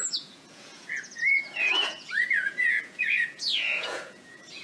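A small songbird chirping, a quick run of short warbling notes through the middle, with a couple of short breathy whooshes at about two and four seconds in.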